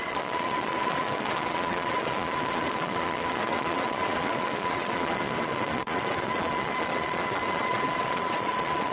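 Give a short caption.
Helicopter cabin noise: a steady wash of rotor and engine noise with a constant high whine.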